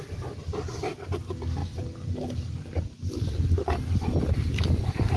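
A German Shepherd panting close up while its coat is rubbed with a grooming glove, with rough, irregular rubbing and breathing noise.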